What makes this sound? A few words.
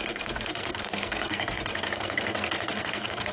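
Stirling engine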